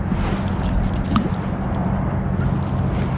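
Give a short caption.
Water lapping and sloshing against a plastic kayak hull, with scattered light knocks and clicks from fishing gear being handled, over a steady low hum.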